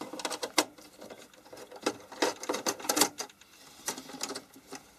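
Irregular clicking and rattling of a screwdriver and metal case fittings being handled on the HP 8568B spectrum analyser as its top bracket and handles are taken off, coming in three short bunches.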